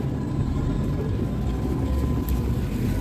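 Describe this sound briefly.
Wind rumbling on the microphone over steady outdoor street noise.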